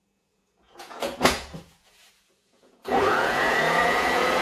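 A couple of brief knocks and clatter about one and a half seconds in. Then, about three seconds in, a stand mixer's electric motor switches on: its whine rises as it spins up, then runs steadily at medium-to-high speed while the paddle beats butter into vegetable shortening.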